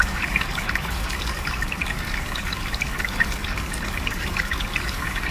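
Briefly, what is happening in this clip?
Small stream trickling steadily over stones, with a steady low rumble underneath.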